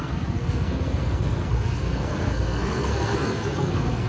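Busy city street ambience: a steady rumble of passing traffic, with faint chatter from people walking by.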